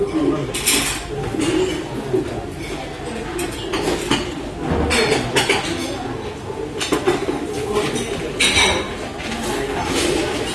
cheap restaurants in japan
ambience, city, field-recording, noise